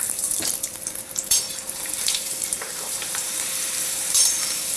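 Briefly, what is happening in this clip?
Poha papad deep-frying in hot oil.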